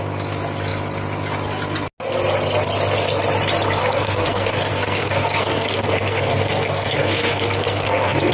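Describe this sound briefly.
Water splashing and trickling into a tarpaulin fish pond, steady, with a low hum underneath.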